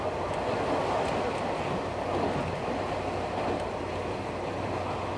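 Nankai 2000 series electric train with Hitachi early GTO VVVF inverter drive, running at speed: a steady rumble of wheels and traction motors heard from inside the car, with a low hum and a couple of faint clicks over rail joints.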